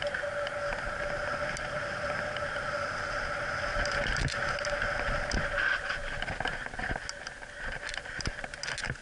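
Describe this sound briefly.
Mountain bike ridden along a dirt singletrack: a steady rush of tyres rolling on dirt and air past the camera, broken by short clicks and knocks as the bike goes over bumps.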